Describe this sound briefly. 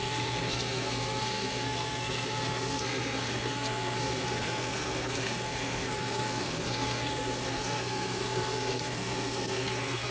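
Water running from a bathroom sink tap over a wet kitten held under the stream, with a faint steady whistle-like tone.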